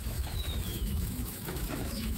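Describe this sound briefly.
A group of guinea pigs eating fresh grass: soft chewing, tearing and rustling of the blades, with a few short, low coo-like sounds.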